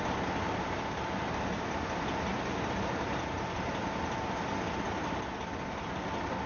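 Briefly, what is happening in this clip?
Semi truck's diesel engine idling, a steady noise with a steady high tone over it.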